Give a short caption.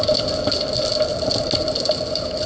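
Underwater ambience picked up by a camera in its waterproof housing: a steady hum with two held tones, scattered with irregular small clicks and crackles and a few sharper ticks.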